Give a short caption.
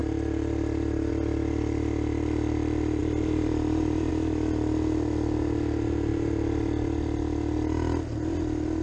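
Kawasaki Bayou ATV's single-cylinder four-stroke engine running under way at a steady pace.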